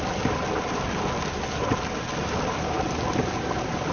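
Heavy rain falling on a moving car while its tyres run through water on the flooded road: a steady rushing noise with scattered small ticks of raindrops.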